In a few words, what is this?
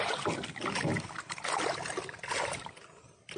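fish splashing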